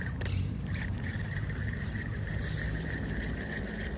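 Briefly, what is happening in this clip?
Spinning fishing reel being cranked as a hooked fish is reeled in, over a steady chirring of crickets.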